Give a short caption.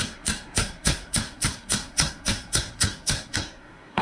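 Hammer tapping a pin punch to drive the old rivets out of a wooden knife handle.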